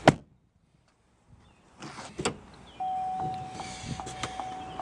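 A loud sharp knock just after the start, then a moment of near silence and another knock about two and a half seconds in. From about three seconds in, a 2010 Chevy Tahoe's door-open warning chime sounds: a steady tone pulsing about two and a half times a second.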